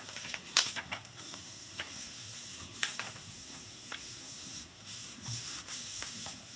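Folded scrap paper rubbed by hand over cardstock laid on a large inked rubber stamp: a faint scratchy rubbing with a few light taps.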